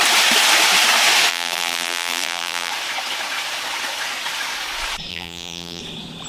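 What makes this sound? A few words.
stream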